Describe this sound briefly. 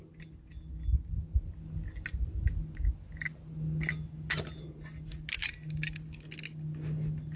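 Pliers and trellis wire clinking and scraping against a metal wire strainer as the wire end is twisted round to tie it off, with scattered sharp metallic clicks.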